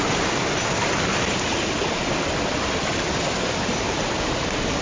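Rocky mountain stream with a small waterfall splashing into a pool among boulders: a steady rush of water.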